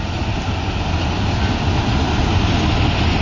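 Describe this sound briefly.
Krupp BB304-class diesel-hydraulic locomotive running past with its coaches.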